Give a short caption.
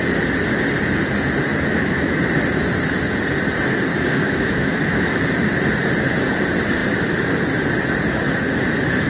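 Steady rushing ambience of an indoor spa pool hall, a constant hiss with a high-pitched edge to it that does not change.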